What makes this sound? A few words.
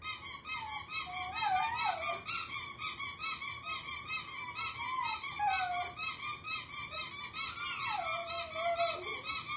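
squeaky toy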